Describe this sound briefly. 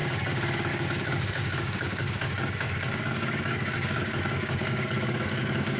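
1966 Jawa motorcycle's two-stroke engine idling steadily with a fast, even beat.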